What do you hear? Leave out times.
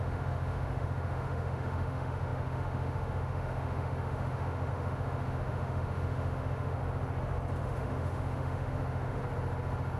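Cabin noise inside a New Flyer DE60LF hybrid articulated bus under way: a steady low drone from its Caterpillar C-9 diesel and GM-Allison EP50 hybrid drive.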